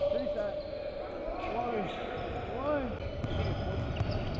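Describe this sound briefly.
Basketball game on a hardwood gym floor: the ball bouncing off the floor in scattered sharp knocks, sneakers squeaking in short rising and falling chirps, and players' voices calling out, all echoing in the large hall.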